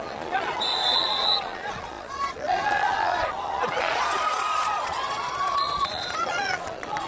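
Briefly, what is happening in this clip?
Many voices shouting and cheering at once from players and spectators during a football play, with some long held yells.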